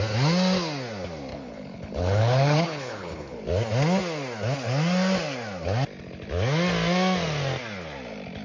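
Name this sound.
chainsaw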